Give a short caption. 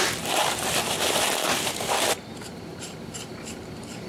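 Bubble-wrap packaging crinkling and tearing as it is cut open, in repeated bursts, with metal hardware clinking and clattering at other times.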